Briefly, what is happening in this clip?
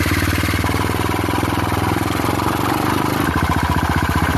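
Motorcycle engine running.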